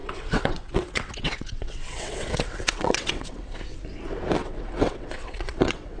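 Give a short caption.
Close-up crunching and chewing of mouthfuls of shaved ice coated in matcha and milk powder: dense, continuous crackling bites. A metal spoon scoops and scrapes through the ice in a plastic tub between mouthfuls.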